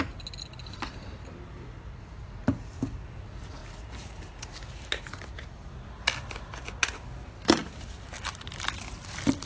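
Plastic packaging of a set of skateboard wheels being cut open with a box cutter and handled: scattered crinkles, clicks and taps, with a denser stretch of crinkling about eight and a half seconds in.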